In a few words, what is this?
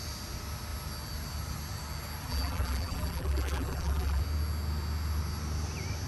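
vehicle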